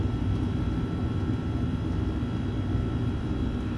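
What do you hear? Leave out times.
Steady low machine hum.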